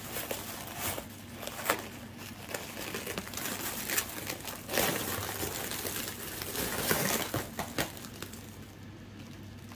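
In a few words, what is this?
cling film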